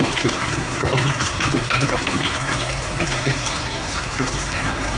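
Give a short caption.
Tap water running into a laundry sink, with small splashes and knocks from hands working in the water.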